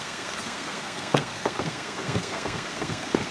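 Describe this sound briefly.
Boiling hot-spring water hissing with irregular bubbling pops and splashes.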